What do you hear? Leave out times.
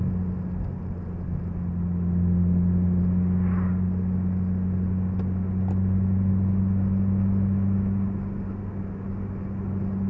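Honda Civic Si's K20Z3 2.0-litre four-cylinder engine droning steadily at cruising speed, with tyre and road noise, heard from inside the cabin.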